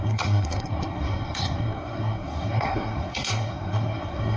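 A steel spoon scraping and knocking against the inside of a stainless-steel mixer-grinder jar as ground paste is scraped out, giving a few short sharp metallic clinks, two close together about three and a half seconds in. A low steady hum runs underneath.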